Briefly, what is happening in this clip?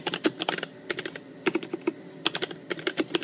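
Steady fast typing on a custom mechanical keyboard with lubricated Cherry MX Red linear switches, white blank keycaps and a clear acrylic case. It makes a dense stream of key clacks with a few short pauses.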